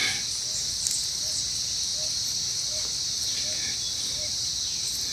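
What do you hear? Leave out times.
Insects singing in a steady, high-pitched drone.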